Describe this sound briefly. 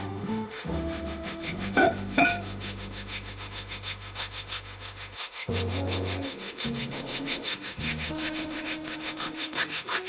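Daikon radish being grated by hand on a plastic grater.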